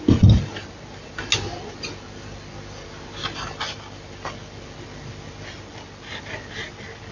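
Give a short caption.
Paper pattern rustling and being cut with tailor's shears: scattered soft snips and handling noises.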